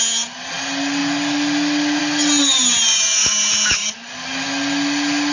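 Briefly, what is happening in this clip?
Flex-shaft rotary tool spinning a small Dremel-style milling cutter into a workpiece held in the lathe chuck. The motor's steady whine sags in pitch each time the cutter bites, with bursts of cutting noise several times over the first two-thirds.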